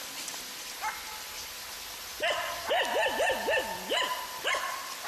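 A dog barking: a couple of faint single barks, then a rapid string of louder barks from about halfway in.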